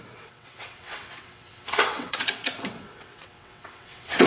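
Hand ratchet wrench clicking in short bursts on the rusted control-arm bolts of a truck's suspension, with a louder burst of mechanical noise near the end.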